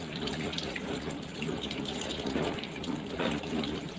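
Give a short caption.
Kitchen tap running into a stainless steel sink, the stream splashing over a whole fish as it is rinsed and rubbed by hand to wash out the blood. Irregular small splashes and knocks come as the fish is turned.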